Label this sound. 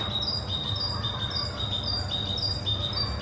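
songbird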